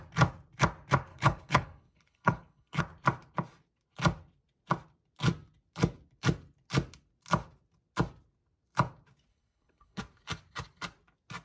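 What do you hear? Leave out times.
Kitchen knife mincing green bell peppers on a wooden cutting board: a rhythm of sharp knife strikes against the board.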